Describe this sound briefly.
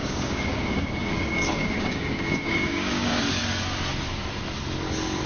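Mercedes-Benz O-500M city-to-city bus heard from inside the passenger cabin while driving. The engine runs steadily and its pitch rises and falls with the throttle, over road and tyre noise and the rattles of the bus body.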